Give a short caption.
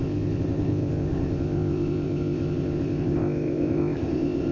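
Off-road vehicle engine running steadily at cruising speed, its pitch held nearly even.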